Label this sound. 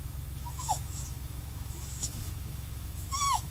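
dog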